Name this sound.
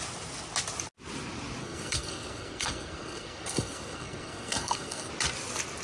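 bamboo shoots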